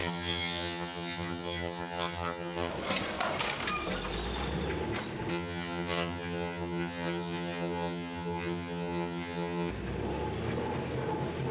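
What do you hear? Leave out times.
The Manitowoc 4600 dragline's steel bucket and drag chains are clattering and crunching against broken rock.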